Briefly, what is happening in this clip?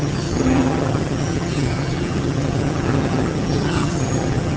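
Moored passenger fast ferry's diesel engines idling, a steady low drone.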